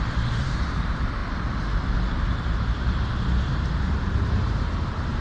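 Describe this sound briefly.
Steady road traffic at a city intersection: cars passing and waiting at the lights, a continuous even noise.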